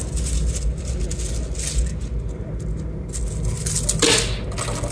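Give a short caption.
Small 3D-printed plastic chain links clicking and rattling against each other as they are handled in the hands: scattered light clicks.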